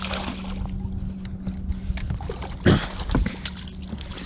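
A hooked bass thrashing and splashing at the water's surface beside a boat hull, with water sloshing, one louder thump about three seconds in, and a steady low hum underneath.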